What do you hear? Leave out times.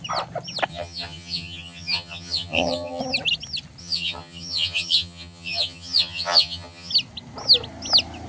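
A flock of chicks peeping rapidly and continuously as they feed, their beaks tapping on the concrete floor.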